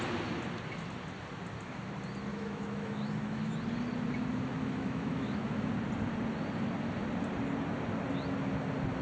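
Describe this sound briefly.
Outdoor ambience: brief high chirps of small birds scattered throughout, over a low vehicle hum.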